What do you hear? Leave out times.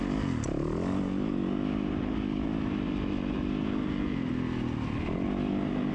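An engine running continuously, its pitch rising and falling as the revs change.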